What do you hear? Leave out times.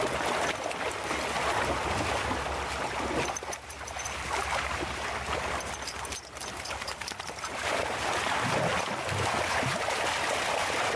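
Water splashing and churning as several dogs swim and wade through a shallow, running river, the stream rushing over stones.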